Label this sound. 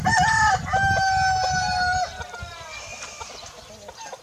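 rooster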